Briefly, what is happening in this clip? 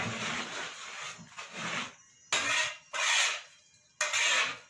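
Long metal ladle stirring and scraping through thick, simmering chana daal in a metal pot: a continuous rough scraping and sloshing with short breaks between strokes.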